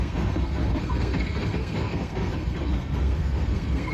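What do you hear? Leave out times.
Loaded tank cars of a freight train rolling slowly past: a steady low rumble of steel wheels on rail.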